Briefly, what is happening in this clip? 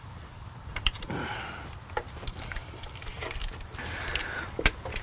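Irregular small metallic clicks and taps of a hand tool and a fuel-line fitting being handled.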